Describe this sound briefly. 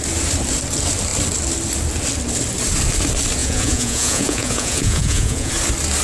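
Plastic bubble wrap crinkling and rustling as it is folded and pressed around a cardboard tablet box, with many small crackles and clicks.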